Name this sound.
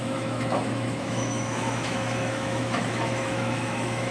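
machine shop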